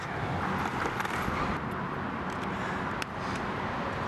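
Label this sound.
ambient noise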